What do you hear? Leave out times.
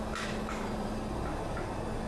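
HiClean HC50B walk-behind floor scrubber-dryer running steadily as it is pushed along, its brush and suction motors giving a continuous hum with a faint high whine. One sharp knock comes late on.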